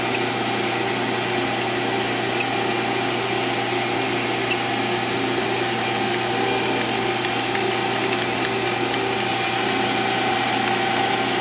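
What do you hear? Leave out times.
Benchtop metal lathe running steadily at 720 RPM while a number 14 twist drill in a tailstock drill chuck is fed through a spinning steel workpiece; an even motor-and-gear hum.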